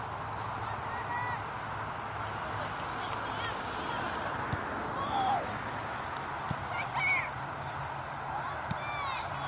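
Distant voices of players and spectators calling and shouting across an outdoor soccer field, over a steady background noise and low hum. The loudest shouts come about halfway through and again a couple of seconds later.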